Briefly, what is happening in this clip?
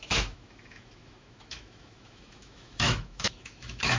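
Stickers being picked and peeled off a closet door by hand: irregular short scratches, rips and taps of fingernails and sticker backing against the door.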